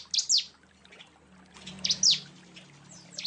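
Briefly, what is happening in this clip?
Female bar-winged prinia (ciblek) calling.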